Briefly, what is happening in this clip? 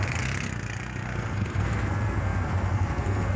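Quad bike (ATV) engine running, its level rising and falling as the quad churns through deep snow.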